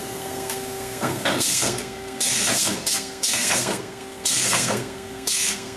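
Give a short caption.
Automatic bag-making and sealing machine running.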